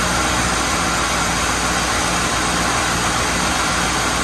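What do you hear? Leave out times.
1996 Mercury Cougar XR7's engine idling steadily with the hood open.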